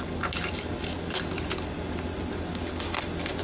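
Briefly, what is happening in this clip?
Protective sticker being peeled off the turn-signal bulb socket of a plastic headlight assembly: scattered small ticks and crinkles at irregular moments over a faint steady hum.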